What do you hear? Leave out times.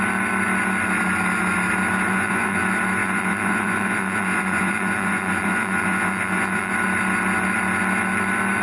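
Tricopter's three electric motors and propellers running at a steady throttle, heard from its onboard camera: an even buzzing whine with a high tone that holds steady while the craft cruises on GPS return-to-home.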